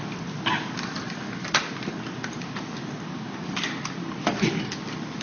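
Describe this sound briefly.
Lecture-hall room noise with about a dozen scattered small clicks, taps and rustles from students working at their desks.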